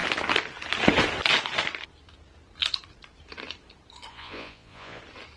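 A crisp snack bag crinkles loudly for about two seconds, then potato chips are crunched and chewed, in quieter scattered crunches.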